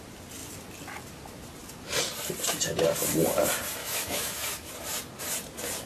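A hand sweeping spilled salt across a wooden board: a run of dry, irregular scraping rubs that starts about two seconds in.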